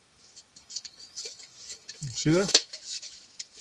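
Fingers and fingernails rubbing and pressing on a thin sheet-metal phonograph horn to work out a dent: faint scratching with light scattered ticks.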